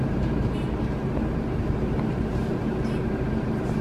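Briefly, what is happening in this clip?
Irisbus Agora Line city bus's diesel engine idling, heard inside the passenger cabin as a steady low hum.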